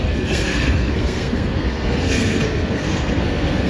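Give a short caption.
Covered hopper cars of a freight grain train rolling steadily past: a continuous low rumble of steel wheels on rail.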